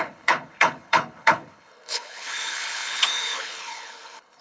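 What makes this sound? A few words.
power saw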